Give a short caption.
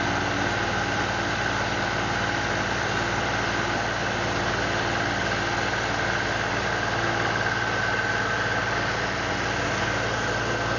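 Ebro 460 tractor's four-cylinder Perkins diesel running steadily while it powers the mounted crane.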